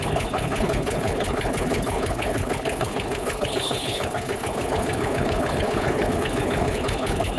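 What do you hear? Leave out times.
Tractor engine sound.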